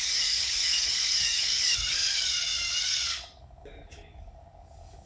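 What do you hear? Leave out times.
A small electric motor whining at a high pitch.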